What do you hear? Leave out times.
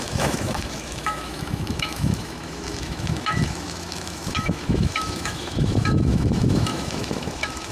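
Chopped onions, garlic and green chillies sizzling in hot oil in a shallow pan over a wood fire, stirred with a perforated metal ladle.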